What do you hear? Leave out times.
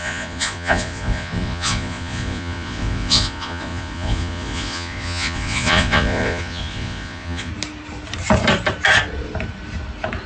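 Utility knife scoring around the outer sheath of an electrical cable: faint scraping with scattered light clicks and taps as the cable is handled.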